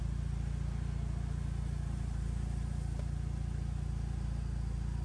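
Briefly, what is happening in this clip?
Mitsubishi Lancer Evolution VIII MR's turbocharged 4G63 inline-four, a G-Force built complete engine, idling steadily, heard from inside the cabin.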